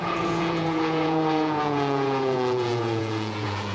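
Embraer EMB-312 Tucano (T-27) turboprop flying past, its propeller and engine drone sliding steadily down in pitch as it passes.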